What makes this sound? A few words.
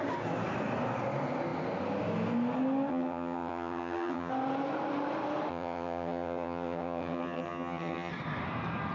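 car engine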